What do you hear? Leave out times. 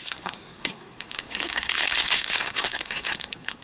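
Foil blind bag for an Imaginext collectible figure being crinkled and torn open by hand: scattered crackles.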